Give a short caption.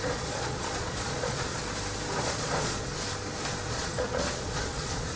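Minced beef and vegetables sizzling steadily in a fry pan on the stove, crackling, with a utensil stirring through the mix and knocking lightly against the pan now and then.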